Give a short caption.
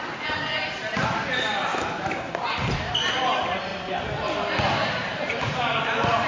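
Indoor volleyball being played in a gym that echoes: voices of players and onlookers run throughout, with the thumps of the ball being served, passed and hit.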